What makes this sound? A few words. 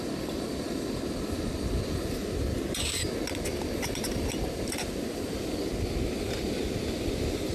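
gas stove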